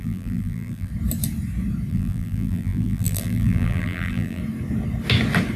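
A few short, sharp clicks of a computer mouse and keyboard, spaced one to two seconds apart, over a steady low hum.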